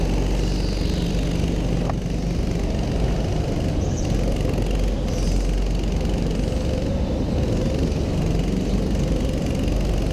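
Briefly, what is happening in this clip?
Onboard sound of a racing kart running flat out around an indoor track: its small engine keeps running at speed without a break.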